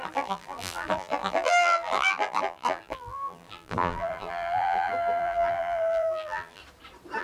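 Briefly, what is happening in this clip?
Chickens in a coop.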